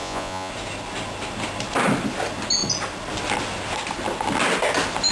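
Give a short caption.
Intermittent rustles and light knocks of a carrier bag as a cat pokes its nose against it.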